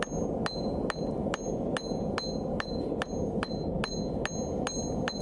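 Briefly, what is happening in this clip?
Hand hammer striking the top end of a hot steel bar held upright in tongs on a thick steel plate, upsetting the bar to thicken it.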